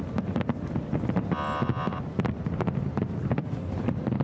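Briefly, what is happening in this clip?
Distant fireworks display: a dense run of pops and crackles over a steady rumble, with wind on the microphone.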